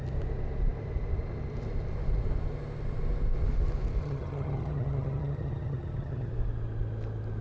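Honda Gold Wing motorcycle's flat-six engine running at low road speed: a steady low hum with a faint high whine that dips slightly near the end.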